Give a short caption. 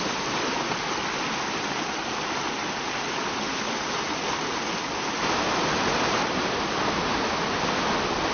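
Rushing mountain stream tumbling over boulders.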